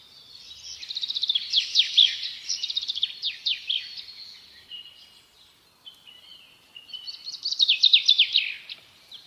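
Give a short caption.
A songbird singing.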